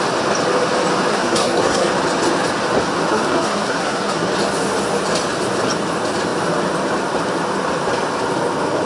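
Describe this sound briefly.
Early-1900s South Australian Railways wooden passenger carriages rolling along a narrow-gauge track behind a steam locomotive, with a steady rumble of wheels on rail.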